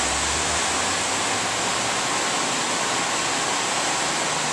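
Steady rushing hiss, even and unchanging, with a faint low hum in the first second.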